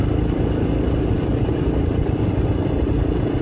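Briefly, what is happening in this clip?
Daelim motor scooter's engine running steadily at cruising speed, with a low rumble of wind and road noise.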